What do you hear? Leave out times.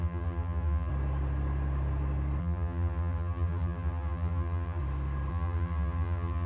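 Massey Ferguson 3690 tractor engine heard from inside the cab, running steadily under load while pulling a six-furrow wagon plough.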